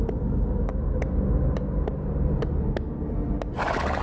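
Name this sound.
ambient drone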